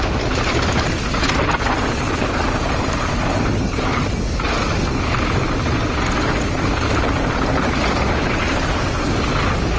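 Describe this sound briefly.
Wind rushing over the microphone and the rattle and crunch of a mountain bike's tyres and frame as it descends a dirt and gravel trail at speed.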